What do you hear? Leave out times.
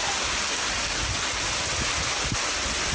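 Steady heavy rain falling on pavement and ground, an even hiss.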